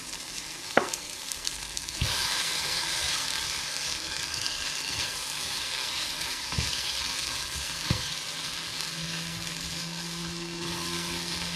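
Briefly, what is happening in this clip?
Diced eggplant frying in a pan.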